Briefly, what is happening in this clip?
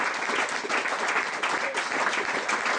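Audience applauding: dense, steady hand-clapping from a seated crowd.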